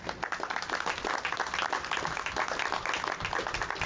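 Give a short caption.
A small crowd applauding.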